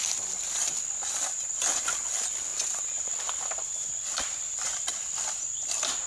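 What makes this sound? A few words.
fruit bunches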